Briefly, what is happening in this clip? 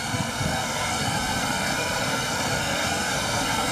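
Loud, steady rush of wind and wake noise on the deck of a cruise ship running near its top speed, with irregular low buffeting of the wind on the microphone.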